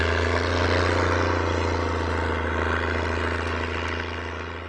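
Case IH 1455 XL tractor's six-cylinder diesel running steadily under heavy load as it pulls a deep-set subsoiler, its straight stainless-steel exhaust pipe loud. The sound fades away near the end.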